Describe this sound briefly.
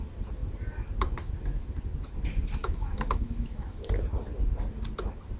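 Scattered clicks of a computer mouse and keyboard, about eight at irregular spacing and some in quick pairs, over a low steady background rumble.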